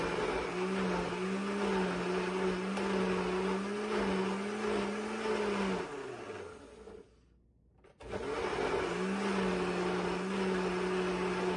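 Countertop blender motor running on garlic cloves and olive oil with a steady hum, switched off about six seconds in so that it winds down, then started again about a second later. The garlic is proving hard to blend smoothly.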